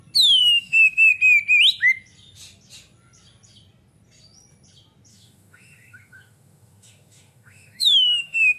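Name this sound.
magpie-robin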